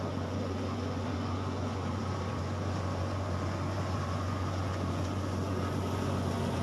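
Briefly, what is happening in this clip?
New Holland Fiat 480 tractor's diesel engine running steadily under load, driving a wheat thresher, with the thresher's drum and fan whirring as it threshes. It is one unbroken mechanical drone with a steady pitch.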